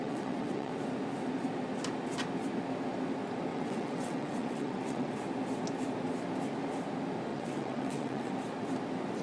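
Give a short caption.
Steady room noise: a low, constant hum under an even hiss.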